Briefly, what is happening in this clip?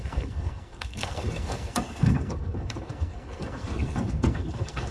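Wind rumbling on the microphone, with a string of sharp knocks and clatters as a small hammerhead shark thrashes on the line at the side of a boat.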